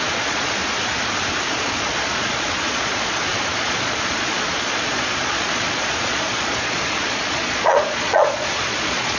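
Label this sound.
dog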